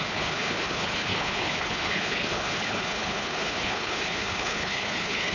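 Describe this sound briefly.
Heavy-haulage diesel engines of the truck and multi-axle modular trailer running steadily under load as the rig creeps past at walking pace, with an even low pulsing.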